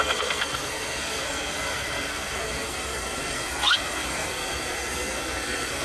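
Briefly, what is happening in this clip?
Handheld hair dryer blowing steadily as hair is blow-dried.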